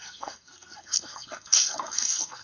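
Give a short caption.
A backyard flock of chickens feeding on scattered corn: steady clucking and short calls, with the high peeping of chicks throughout.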